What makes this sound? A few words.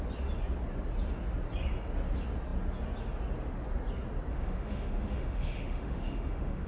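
bird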